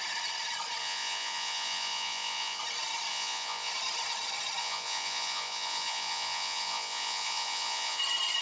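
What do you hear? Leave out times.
Band saw running and cutting a curved line through a thick pine board: a steady, high-pitched noise of the blade working through the wood.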